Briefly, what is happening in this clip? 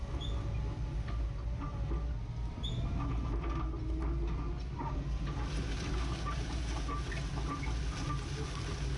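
Tractor engine running steadily under load while pulling a disc harrow through a field, with a constant low hum and scattered rattles and clicks.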